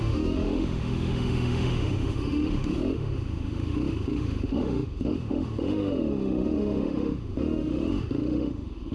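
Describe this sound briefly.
Yamaha WR250F's single-cylinder four-stroke engine being ridden hard, its pitch repeatedly rising and falling as the throttle is worked on and off, with short drops where the throttle is shut.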